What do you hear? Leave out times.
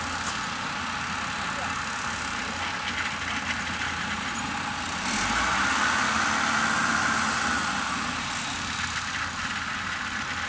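Engines of small tracked rice-carrying vehicles running steadily as they crawl over rice stubble.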